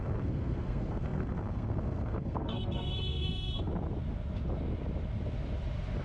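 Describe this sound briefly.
Motorcycle engine running with road and wind noise on a helmet-mounted camera.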